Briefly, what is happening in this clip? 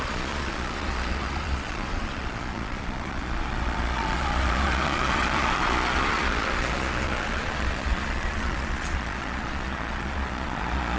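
City street traffic noise.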